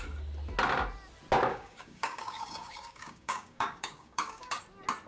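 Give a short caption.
A spoon stirring a vinegar-and-oil dressing in a small bowl with quick clinks against its sides.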